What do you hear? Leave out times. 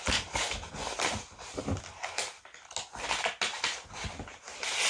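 Irregular rustling and clicking handling noises from a hand and sleeve moving close to the microphone, with a few sharper clicks.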